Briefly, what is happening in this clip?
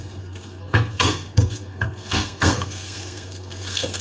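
Kitchen knife chopping garlic on a wooden cutting board.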